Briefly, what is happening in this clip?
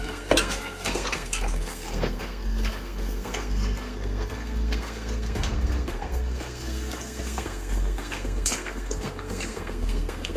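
Egg bread pakoda deep-frying in hot oil in a kadai, a steady sizzle, while a slotted metal spatula clinks and scrapes against the pan as the pakoda is turned, with a few sharp clicks.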